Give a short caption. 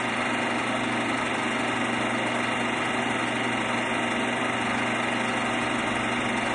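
A steady mechanical hum and whir that holds an even level throughout, with no change in pitch.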